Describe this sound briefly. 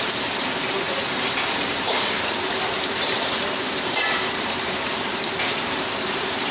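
Mantis shrimp deep-frying in a wok of hot oil: a steady sizzle of bubbling oil.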